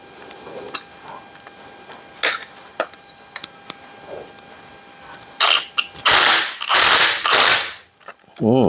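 Cordless impact driver hammering in short rattling bursts, one short one and then three louder ones, undoing the last bolt on the Ford Model T differential housing flange while a spanner holds the nut. Light clicks of the spanner and tool being fitted come before the bursts.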